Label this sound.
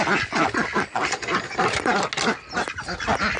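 duck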